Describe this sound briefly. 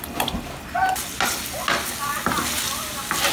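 Sharp knocks and clicks of kitchen utensils.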